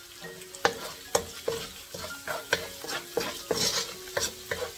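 Wooden spatula stirring and scraping chopped shallots, garlic and sausage frying in oil in a granite-coated wok, over a light sizzle. The stirring strokes start about a second in and come two or three times a second.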